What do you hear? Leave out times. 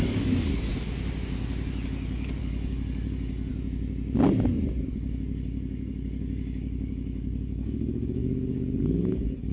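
Motorcycle engine heard from onboard while riding, with wind rush.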